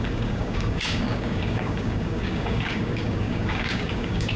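King crab leg shell cracking and snapping as it is pried open by hand to pick out the meat: a few sharp cracks and clicks, the loudest about half a second in.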